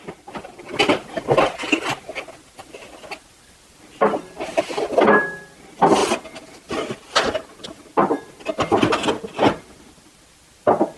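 Cardboard gift box being opened and handled, with glass tumblers lifted out and set down on a wooden tabletop: scattered rustles and light knocks in clusters, with short pauses between them.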